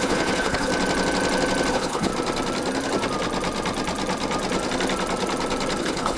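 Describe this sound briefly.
Computerized embroidery machine stitching free-standing lace, its needle running with a steady whine that steps down and back up in pitch several times.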